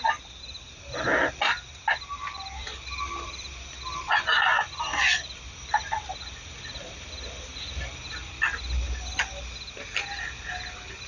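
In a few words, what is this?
camp stove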